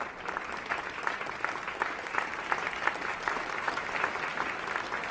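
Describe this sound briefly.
Theatre audience applauding.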